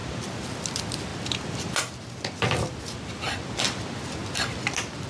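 Small scissors snipping the paper stamen tops off a mulberry paper flower: a few short sharp snips, the loudest about one and a half seconds in.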